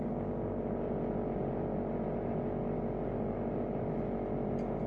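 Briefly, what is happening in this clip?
A steady mechanical hum made of several held tones.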